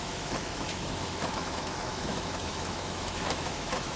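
A vehicle driving along a muddy dirt road, heard from inside the cabin: a steady engine and road rumble, with a few faint knocks.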